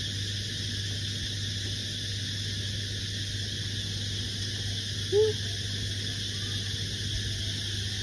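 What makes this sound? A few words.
cat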